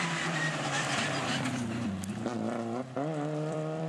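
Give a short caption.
A Škoda Felicia rally car's four-cylinder engine run hard on a special stage: the engine note climbs and drops again and again as the driver works through gear changes and lifts for bends.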